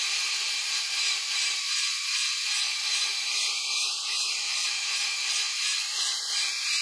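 Handheld belt sander running across the flat face of a spalted maple slab: a steady sanding hiss with a faint regular pulse as it is pushed back and forth. A little after seven seconds it cuts off abruptly and a different tool's steadier motor hum takes over.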